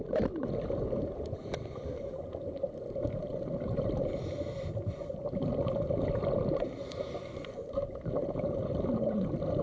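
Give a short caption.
Scuba diving heard through an underwater camera: a steady muffled water rumble.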